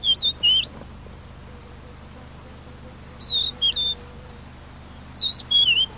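A bird singing three short phrases about two and a half seconds apart. Each phrase is a pair of quick whistled notes that waver up and down in pitch.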